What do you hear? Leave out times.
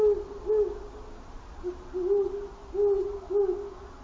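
Owl hooting.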